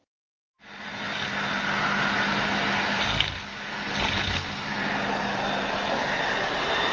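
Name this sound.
vacuum cleaner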